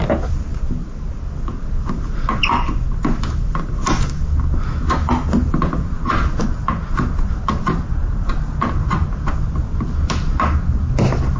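Irregular light clicks and taps, a few a second, from hands working paint protection film onto a truck fender.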